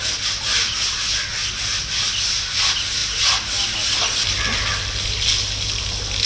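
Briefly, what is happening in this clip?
Wet scrubbing of an elephant's skin with a sponge, with water splashing and running from a hose onto its feet.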